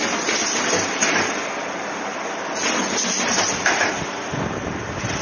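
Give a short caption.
Cardboard partition assembly machine running: a continuous mechanical clatter with irregular short hissing bursts and knocks.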